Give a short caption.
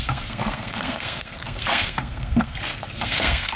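Muddy water being bailed out of a shallow mud pond with a metal bucket.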